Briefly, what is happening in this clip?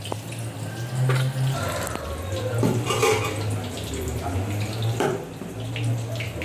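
White tofu frying in hot oil in a wok, a steady sizzle, with a few light clicks from the spatula turning the pieces.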